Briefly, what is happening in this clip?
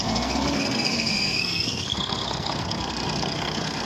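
A 1998 Ford heavy truck tractor's diesel engine coming to life.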